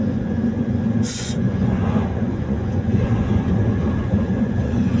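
Steady engine and road rumble heard from inside the cabin of a moving vehicle cruising on asphalt, with a brief hiss about a second in.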